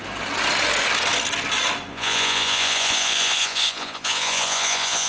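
Small RC car's electric drive motor and gears whirring as it drives on a hard floor, cutting out briefly twice.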